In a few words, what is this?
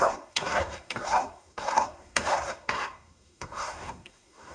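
spatula stirring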